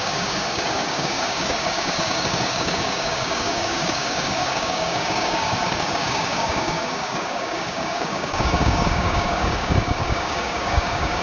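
CNC lathe diamond-cutting an alloy wheel: a steady, even machine hiss with a faint constant mid-pitched tone. A deeper rumble joins about eight and a half seconds in.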